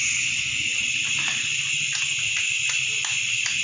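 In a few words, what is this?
gas leak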